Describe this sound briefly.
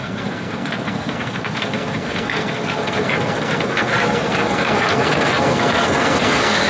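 Narrow-gauge Mallet 0-4-4-0T steam locomotive 99 5901 running into a station with its coaches, with hissing and a run of short knocks.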